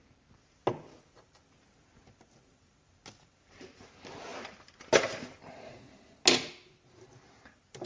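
A few sharp knocks and clatters of tools and valve parts being handled and set down on a workbench, with softer handling noise between them; the two loudest knocks come in the second half.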